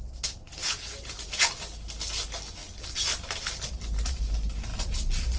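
Foil trading-card pack wrapper being crinkled and torn open by hand: a run of irregular sharp crackles.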